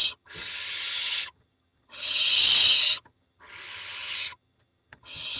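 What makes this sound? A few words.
barn owl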